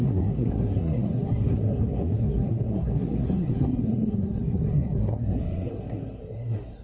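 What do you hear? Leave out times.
Onboard audio of a high-speed, Ferrari-themed roller coaster ride: a loud, steady low rush of wind on the camera's microphone as the train races along the track.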